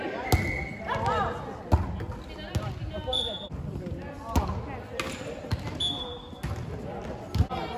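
A volleyball being struck by hands and forearms during a rally, about five sharp hits echoing in a large sports hall, with players calling out and a few short high squeaks.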